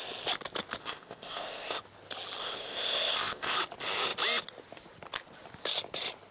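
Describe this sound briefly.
Drill-driver running in several short bursts with a steady high whine, driving screws into wooden facade battens, with a few sharp clicks and knocks between the runs.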